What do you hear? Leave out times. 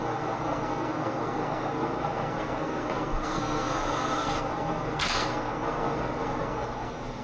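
Manual lathe running as a brazed carbide tool on a boring bar bores out the centre hole of a cast iron handwheel, a steady machine hum with a cutting noise.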